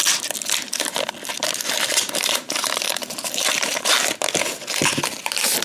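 A foil Pokémon Hidden Fates booster pack wrapper being torn open and crinkled by hand, a dense run of irregular crackles that stops near the end.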